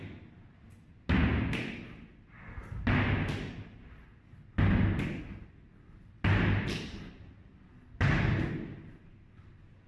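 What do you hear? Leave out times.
Heavy battle ropes slapping the floor mat in a rapid, continuous series of dull hits.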